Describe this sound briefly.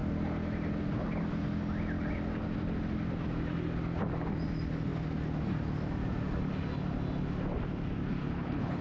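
Yamaha XSR155's single-cylinder engine, heard from the rider's helmet while riding in traffic.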